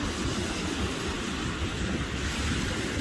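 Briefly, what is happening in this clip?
Wind buffeting the phone's microphone over the steady wash of surf on a sandy beach.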